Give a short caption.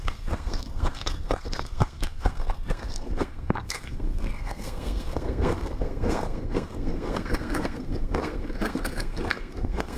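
Close-miked crunching of ice as mouthfuls of shaved ice are bitten and chewed: many quick, crisp crunches following one another.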